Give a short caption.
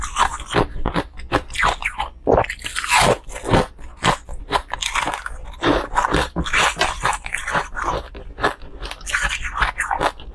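Close-miked biting and chewing of coloured ice: rapid, closely packed crunches, one after another.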